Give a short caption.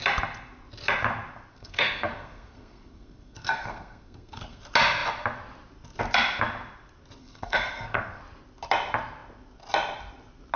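Knife chopping a green bell pepper on a wooden cutting board.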